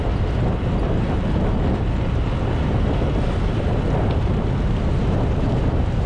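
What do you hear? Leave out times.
Wind rushing over a handlebar-mounted action camera's microphone while cycling, a steady low rumbling noise.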